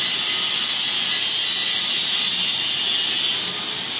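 Steady, even hiss with most of its energy high up, unchanging throughout: background noise of the recording or room, with no distinct eating sounds standing out.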